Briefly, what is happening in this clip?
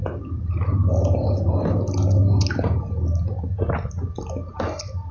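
Wet squishing, with many short sticky clicks, as fingers mix soft khichdi rice into runny kadhi in a plastic tray.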